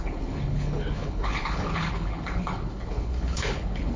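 Cats eating dry kibble from bowls: faint, irregular crunches and small clicks, a little busier in the middle, with one sharper click about three and a half seconds in.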